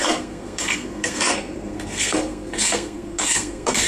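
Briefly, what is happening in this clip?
Long metal spatula scraping and clinking against the inside of a large aluminium cooking pot while stirring thick rice and meat.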